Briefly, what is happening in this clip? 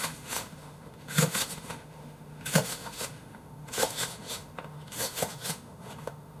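Kitchen knife chopping the green tops of a Japanese long onion on a cutting board.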